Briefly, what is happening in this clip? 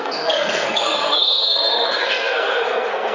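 Indoor handball game in an echoing sports hall: a handball bouncing and thudding on the wooden court, high-pitched squeaks, and players' shouts and voices.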